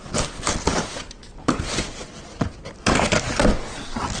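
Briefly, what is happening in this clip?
Cardboard shipping box being opened by hand.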